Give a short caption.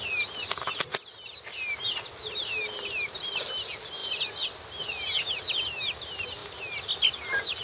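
A flock of young chickens peeping.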